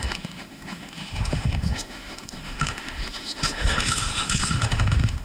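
Footsteps on a concrete walkway: irregular soft thumps and clicks, with a few louder knocks.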